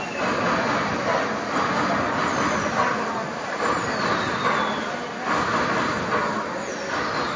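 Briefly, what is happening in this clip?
The light show's soundtrack over loudspeakers.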